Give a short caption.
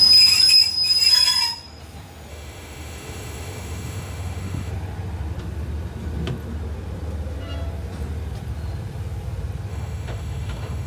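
GE diesel locomotive GEK 4038 and its passenger coaches rolling into the station, the engine running and the cars rumbling past.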